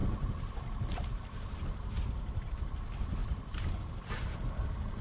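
Wind buffeting the microphone on a small open boat, over the steady low running of the idling outboard motor, with a few short knocks against the hull.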